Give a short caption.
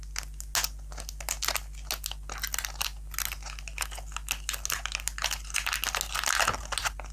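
Printed plastic wrapper of a toy lollipop ball being torn and peeled off, crinkling. It starts with a few sharp plastic clicks and two loud taps.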